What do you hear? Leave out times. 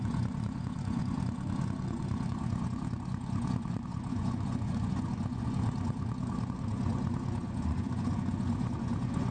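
A Stadium Super Truck's Chevrolet LS7 V8 idling with a steady, pulsing beat.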